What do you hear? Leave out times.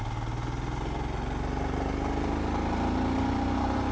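Motorcycle engine running under way.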